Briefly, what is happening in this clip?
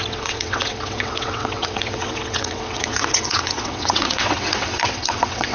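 Six-week-old cocker spaniel puppy gnawing and crunching on a raw carrot, with irregular small crunches and clicks and short quiet gaps between them.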